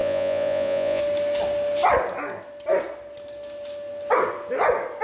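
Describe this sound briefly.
Large black Labrador retriever barking at a running vacuum cleaner, in quick groups of two or three barks. Under the barks the vacuum motor whines on one steady tone.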